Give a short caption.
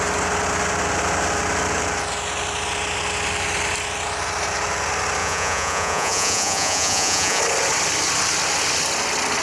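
Wood chipper running steadily while branches are fed into its infeed.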